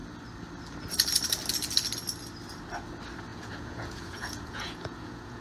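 A small dog moving about: a quick run of light metallic clinks and clicks, like collar tags jingling, for about a second starting a second in, then a few scattered clicks.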